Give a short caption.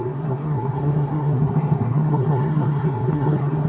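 A car driving on a city street: a steady low rumble of engine and tyre noise.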